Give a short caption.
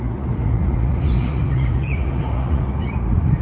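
Birds chirping with short, scattered calls over a low, steady background rumble.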